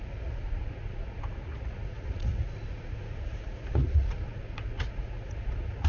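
Plastic housing parts of an electric bed's linear actuator knocking as they are fitted together by hand: two knocks about three and a half seconds in and another near the end. A steady low rumble runs underneath.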